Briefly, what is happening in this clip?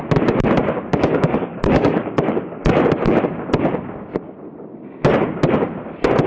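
A bundle of about ten thousand firecrackers taped together, exploding in a dense, continuous rattle of bangs.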